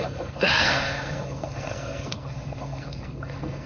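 A fishing rod cast out with a squid-baited rig: a sudden swish about half a second in, then the line running off the reel and fading away over a second or so.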